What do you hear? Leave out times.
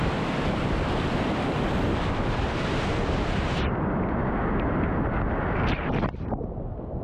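Class V whitewater rapids rushing and churning around a kayak, heard close up with splashing water and wind buffeting the microphone.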